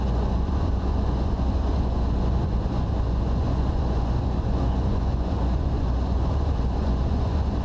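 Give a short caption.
Steady drone of a single-engine Cessna's piston engine and propeller with wind rush over the airframe, heard inside the cockpit in flight.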